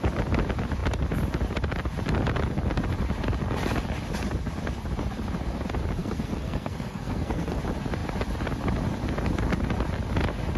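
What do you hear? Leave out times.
Express passenger train running at high speed, heard from on board: a steady rumble of wheels on the rails with irregular sharp clatters, and rushing wind buffeting the microphone.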